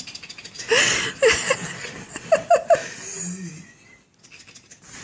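A person laughing in short high bursts, three quick ones the loudest about halfway through, over the rustle and scratch of a cat wrestling a hand on a leather beanbag.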